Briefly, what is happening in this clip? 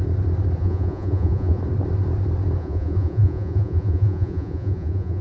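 Steady low engine rumble, even and unbroken.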